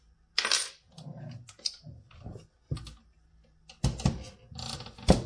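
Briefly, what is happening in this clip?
Plastic housing of an EV wall charger being handled and turned over: a string of clicks and knocks.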